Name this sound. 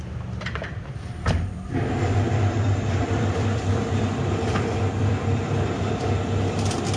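machine motor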